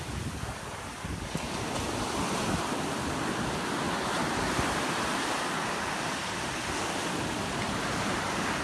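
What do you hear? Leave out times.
Ocean surf breaking and washing around a boat stranded in the shallows, with wind buffeting the microphone.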